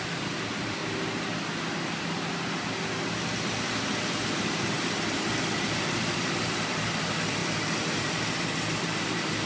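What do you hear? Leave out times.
Steady drone of engine-driven machinery running on a city street, a constant low hum with a wash of noise over it.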